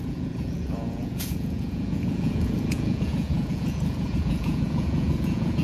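A boat's motor running steadily close by, a continuous low rumble.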